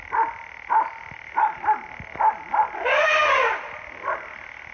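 Dogs barking repeatedly, short barks every half second or so, with one longer, louder drawn-out cry about three seconds in.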